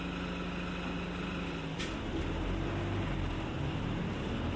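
Route bus heard from inside the cabin: the engine idles with a steady hum, then about two seconds in there is a single click and a louder low engine rumble builds as the bus moves off.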